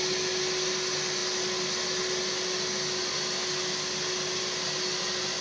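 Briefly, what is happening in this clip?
Kärcher washing vacuum (spray-extraction upholstery cleaner) running steadily with a constant whine, its upholstery nozzle drawn across a fabric sofa seat, sucking cleaning solution and water back out of the fabric.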